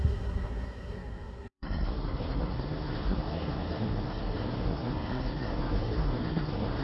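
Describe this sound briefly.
Shallow stream water rushing over a flat, rocky bed in a steady rush.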